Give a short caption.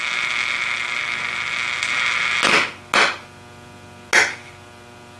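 Salt water boiling and fizzing around a CRT electron gun under mains voltage.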